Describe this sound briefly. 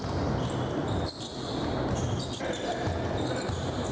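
Basketball game on a hardwood court in an echoing gym: the ball bouncing and players moving, with indistinct voices. The sound breaks off and restarts a few times.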